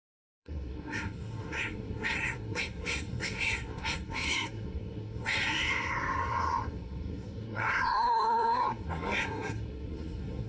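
Domestic cat meowing: a quick run of short meows, then two long drawn-out meows, the second rising and then held, and a shorter one near the end.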